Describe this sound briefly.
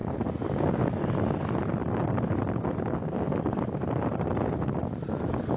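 Strong wind buffeting the microphone: a dense, steady rumbling rush with no clear tone in it.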